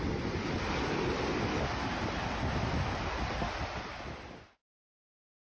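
Small sea waves washing up onto a sandy shore, a steady rushing noise with wind buffeting the microphone. It fades out and stops abruptly about a second before the end.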